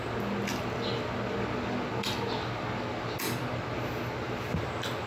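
Metal fork clinking against a ceramic plate while twirling noodles: five sharp clinks, the loudest about three seconds in.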